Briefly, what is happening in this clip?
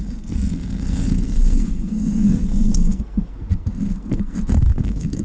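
A small lash and eyebrow brush scraping against and close to the microphone in quick, irregular bristly strokes and clicks, with a few short pauses.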